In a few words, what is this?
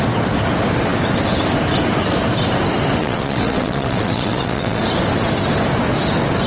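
outdoor ambience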